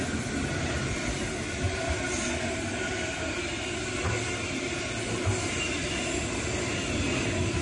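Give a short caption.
Container freight train rolling past alongside the platform: a steady rumble of wagon wheels on the rails, with a few brief knocks from the wagons.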